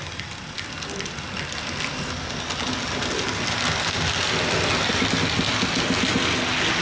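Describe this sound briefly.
HO-scale Roco model steam locomotive with coaches running on layout track.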